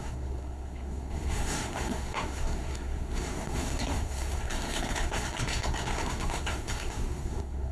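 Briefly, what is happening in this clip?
A leather-bound book being handled.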